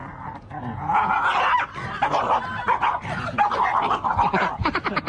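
A dog barking and yipping in a rapid, unbroken run, ending in a fast string of short yips that cuts off suddenly.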